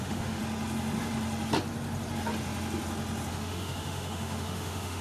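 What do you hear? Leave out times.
Diesel engine of heavy earthmoving machinery running steadily.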